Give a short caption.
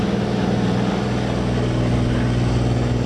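Sailboat's inboard auxiliary engine running steadily under way while motor sailing, turning about 2,300 rpm: an even, low drone over a constant hiss.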